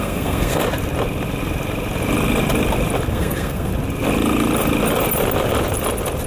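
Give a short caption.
Sanya X50 110cc moped engine running as it is ridden over a rough dirt track, its note rising and falling with the throttle.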